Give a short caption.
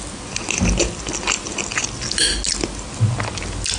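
Close-miked chewing of stuffed peppers: many sharp, irregular wet mouth clicks and smacks as the food is bitten and chewed.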